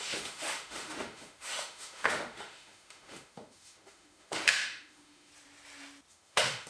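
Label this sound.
dirt bike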